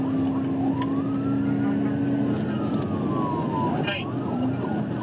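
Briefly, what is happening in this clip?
Police cruiser siren wailing in repeated rising-and-falling sweeps over heavy road and wind noise at high speed.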